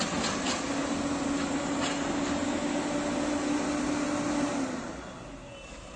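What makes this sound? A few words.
excavator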